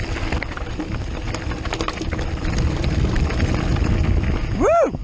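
Wind buffeting a bike-mounted action camera, with tyre rumble and gravel and frame rattle as a mountain bike rolls down a rocky track. About four and a half seconds in, a short high call rises and falls in pitch.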